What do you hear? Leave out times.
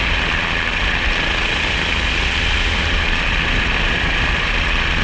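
An engine running steadily: a low hum under a broad hiss.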